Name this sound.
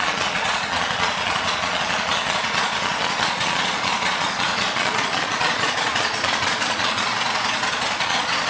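motorcycle engine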